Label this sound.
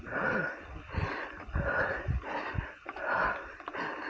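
breathing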